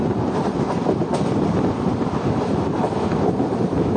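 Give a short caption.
Passenger express train running at speed, heard from an open door: a steady, loud rumble of wheels on rail, with wind on the microphone.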